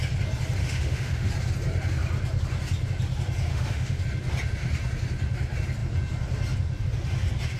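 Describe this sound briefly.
Norfolk Southern coal hopper cars rolling past close by: a steady deep rumble of steel wheels on rail.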